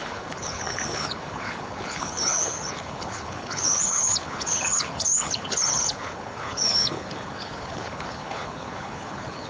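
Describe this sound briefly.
Harris's hawk calling: a series of high, thin cries.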